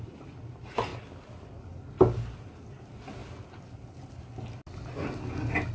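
A wooden spatula knocks twice against the metal kadhai, the second knock louder, then stirs through a simmering curry gravy with soft scraping and sizzling.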